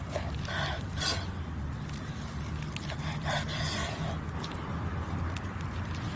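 A long knife sawing through cooked meat and scraping on a wooden cutting board, in short strokes that come in groups of two or three with pauses between.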